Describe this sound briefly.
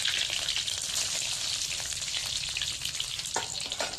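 Small whole fish frying in hot oil in a wok.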